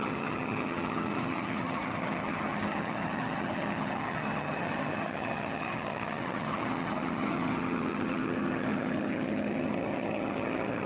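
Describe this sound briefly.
Hughes 269/300-series light helicopter in flight and on approach to land: its four-cylinder piston engine drones steadily under the beat of the main rotor.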